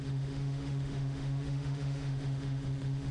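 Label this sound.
drone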